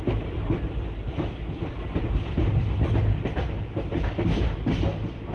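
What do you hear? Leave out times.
ICF passenger coach rolling out of a station, heard from inside at an open window: a steady wheel rumble.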